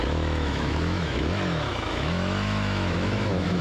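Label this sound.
dirt bike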